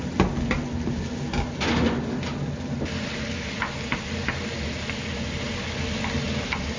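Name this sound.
frying pan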